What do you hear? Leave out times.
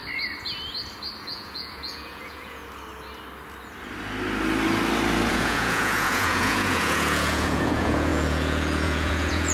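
Songbirds chirping and singing over passing road traffic.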